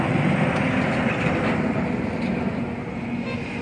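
Twin-engine jet airliner climbing away after takeoff: a steady jet engine rumble that fades slightly toward the end.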